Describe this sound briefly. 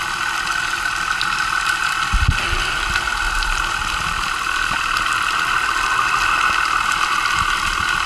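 Muffled underwater ambience picked up by a camera in a waterproof housing: a steady hiss-like drone, with several dull knocks scattered through it.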